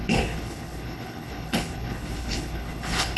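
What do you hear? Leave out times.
A wooden rolling pin knocking against a wooden butcher-block counter while dough is rolled out.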